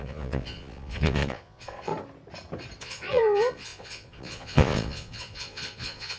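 A run of rapid clicks and knocks, with a short high-pitched voice about three and a half seconds in.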